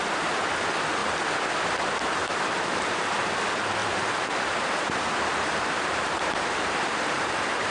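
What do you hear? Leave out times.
Steady rushing of a river in flood, fast turbulent water pouring past.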